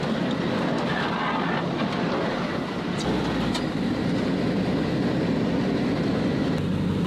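Pickup truck driving across rough ground, steady engine and tyre noise heard from inside the cab.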